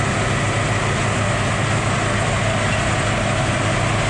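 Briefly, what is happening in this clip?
Log loader's diesel engine and hydraulics running steadily, a constant loud drone.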